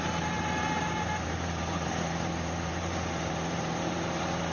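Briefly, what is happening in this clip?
The Pitts Special S2A's four-cylinder Lycoming engine and propeller running steadily at power, heard from inside the cockpit, its hum wavering slightly in tone a few times as the aircraft goes through aerobatic manoeuvres.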